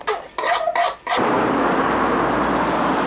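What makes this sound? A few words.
ambient noise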